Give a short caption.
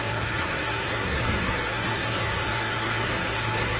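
Car engine idling steadily while it jump-charges a dead semi truck's batteries through jumper cables.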